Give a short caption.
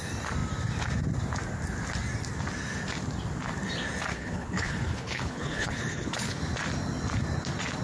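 Footsteps of the person filming, heard as irregular short clicks over faint outdoor background noise.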